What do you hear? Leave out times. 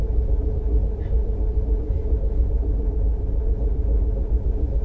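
Hakodate City Tram 8000-series streetcar heard from inside the car.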